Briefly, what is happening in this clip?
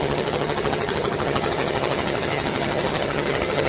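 Diesel engine running steadily with rapid, even firing pulses, driving a belt-driven sugarcane roller crusher.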